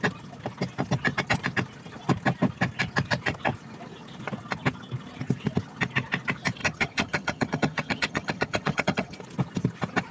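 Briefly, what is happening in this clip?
A heavy blade chopping into a small block of teak wood, roughing out a machete handle by hand.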